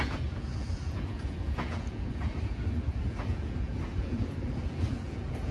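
Steady low rumble of a train, with scattered sharp clanks and knocks.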